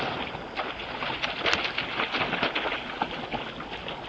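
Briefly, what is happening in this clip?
White-tailed deer splashing through shallow pond water.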